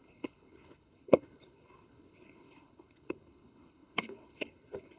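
Steel spatula clinking and scraping against a steel bowl as soaked rice is pushed out into a pot of simmering broth: a few sharp clinks, the loudest about a second in, then a quick run of them near the end.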